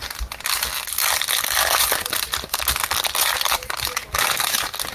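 Plastic wrappers of trading-card cello packs crinkling and tearing as they are opened and handled, in quick irregular crackles.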